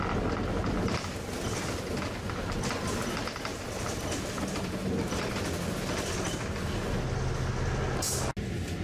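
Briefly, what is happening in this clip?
Inside a moving bus: the engine running under steady road noise, with loose fittings rattling.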